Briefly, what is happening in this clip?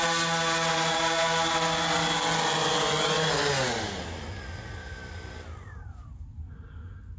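DJI Phantom 3 Standard quadcopter flying with its stock plastic propellers, the motors and props giving a steady whine of several tones that grows slightly louder.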